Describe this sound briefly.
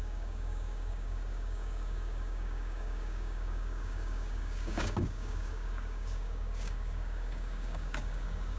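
Nissan Skyline's engine idling as a steady low rumble.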